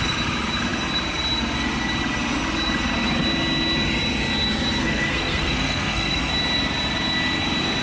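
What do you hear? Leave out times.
iRobot Roomba 980 vacuuming carpet: its vacuum fan's steady high whine over brush and drive noise.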